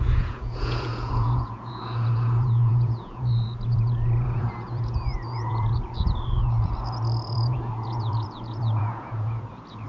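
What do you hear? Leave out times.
Small birds chirping, with many quick sweeping notes, over a low hum that comes and goes.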